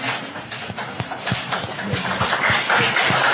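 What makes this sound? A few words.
applause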